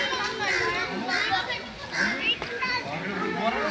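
Several voices talking and calling at once, children's among them, overlapping in a background chatter with no one clear speaker.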